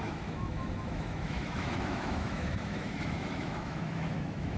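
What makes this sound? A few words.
sea waves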